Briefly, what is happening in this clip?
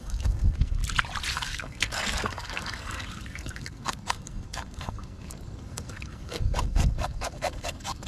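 Water splashing and sloshing as a fish is rinsed and worked by hand in a shallow stream, over the trickle of the running water.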